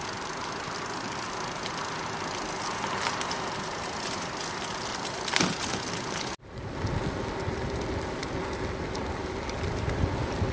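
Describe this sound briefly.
Bicycle tyres rolling over a leaf-strewn forest track, with scattered crunches and clicks of grit.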